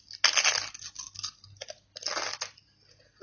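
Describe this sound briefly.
Pringles potato crisps bitten and chewed close to the microphone: three spells of crunching with quieter chewing clicks between them.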